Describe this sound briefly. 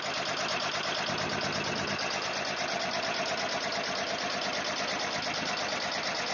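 Compressed air hissing steadily out of a 15 HP electric air compressor as the tank is bled down.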